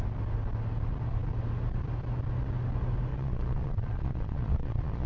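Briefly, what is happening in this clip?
A car driving at steady speed, heard from inside the cabin through a 70mai A800s dashcam's microphone.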